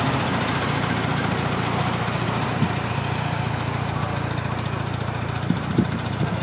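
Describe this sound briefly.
Engine running at a steady idle.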